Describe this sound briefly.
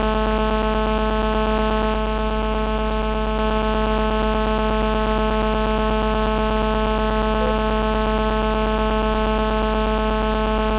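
Steady electrical mains hum with a buzzy stack of higher humming tones above it, unchanging throughout.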